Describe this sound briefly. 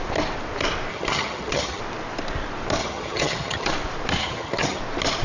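Large handmade bushcraft knife chopping into a dead sapling.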